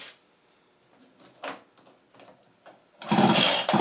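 A few light clicks, then, about three seconds in, a Husqvarna 55 chainsaw's recoil starter is pulled in quick repeated strokes, about one every 0.6 seconds, spinning the engine over without it firing. The test plug shows no spark from the ignition.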